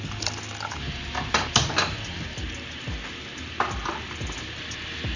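Sugar and water boiling in a nonstick pan, a faint steady sizzle of bubbles: the syrup stage before it caramelises. Over it, metal cookware clanks, with a sharp knock about two seconds in and lighter clinks later.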